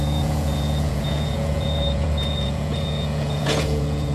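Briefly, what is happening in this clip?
Yanmar mini excavator's diesel engine running steadily under working load as it digs through roots and soil.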